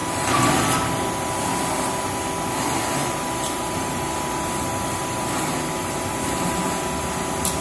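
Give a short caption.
Steady hum of idling machinery: several steady tones over a low rumble, with a few faint clicks scattered through it and no punching strokes.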